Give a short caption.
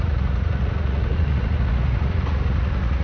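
Motorcycle engine running at a steady, unchanging speed.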